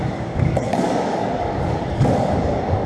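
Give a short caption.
Racketball rally: the hollow rubber ball smacking off rackets.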